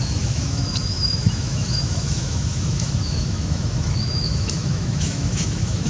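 Outdoor ambience: a steady low rumble with faint, short, high bird chirps scattered through it and a few soft clicks.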